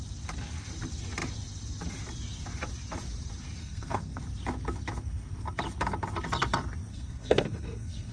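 Plastic screw cap of a Porsche Macan's coolant expansion tank being twisted by hand, giving scattered light clicks and ratcheting, with one louder click near the end, over a low steady outdoor background.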